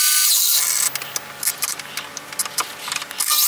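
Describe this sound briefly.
Electric miter saw running with a steady high whine as its blade is plunged to a set depth to cut a shallow dado across a maple board.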